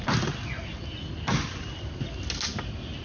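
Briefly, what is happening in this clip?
Chopping.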